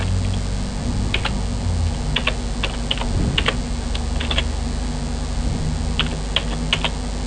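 Typing on a computer keyboard: irregular keystrokes, some in quick runs, over a steady low hum.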